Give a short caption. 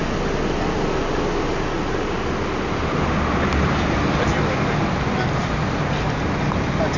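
Steady drone of a coach's engine.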